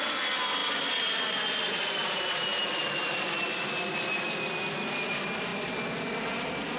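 Airbus A320's twin jet engines at takeoff power, just past overhead and climbing away: a loud steady roar with a high whine that slowly falls in pitch as the airliner recedes.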